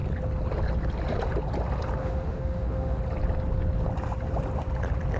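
Motorboat engine out on the water, running at a steady hum, with wind rumbling on the microphone.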